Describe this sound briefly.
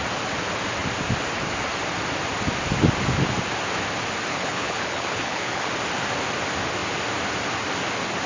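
Waterfall pouring into a rock pool: a steady, even rush of falling water.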